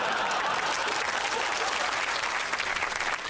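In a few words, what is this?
audience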